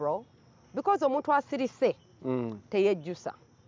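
A person talking, with a high, steady insect trill in the background that comes through in the pauses between words.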